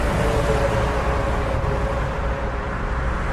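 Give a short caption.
Busy highway traffic.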